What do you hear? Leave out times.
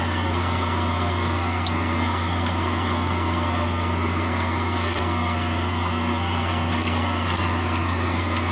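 A steady low hum, with a few faint clicks of a person chewing a peanut and caramel brownie candy bar.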